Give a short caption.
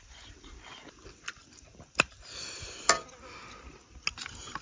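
A person chewing mouthfuls of cooked snake from a soup with bamboo shoots, with scattered sharp clicks of a metal spoon.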